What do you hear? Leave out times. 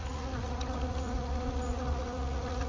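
A very large bee flying close by.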